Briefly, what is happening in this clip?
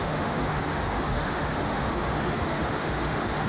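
Heavy rain pouring steadily on trees and grass, a dense, even hiss that holds at one level throughout.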